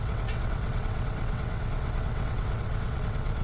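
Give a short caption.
An engine idling steadily, a constant low drone, with a few faint ticks over it.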